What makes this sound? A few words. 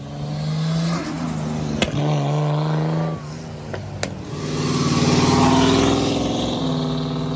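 car engine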